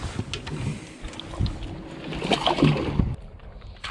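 Wind buffeting the microphone on a small fishing boat, with scattered knocks and handling noises from the deck and a louder stretch of rustling and scuffing a little past the middle.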